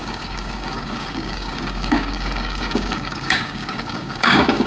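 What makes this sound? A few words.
stirring pot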